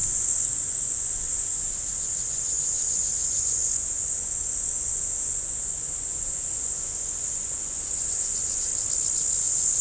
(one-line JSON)
{"title": "Chindrieux, France - prairie zen", "date": "2022-07-10 18:00:00", "description": "Au bord de la route du col du Sapenay une prairie sèche très diversifiée entourée de forêt, combinaisons rythmiques favorables à l'apaisement . Passage d'une voiture en descente et d'un scooter en montée.", "latitude": "45.83", "longitude": "5.87", "altitude": "846", "timezone": "Europe/Paris"}